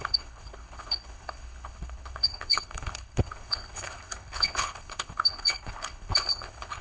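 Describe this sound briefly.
Plastic toy conveyor belt worked by hand, carrying scraps of paper up its rubber belt.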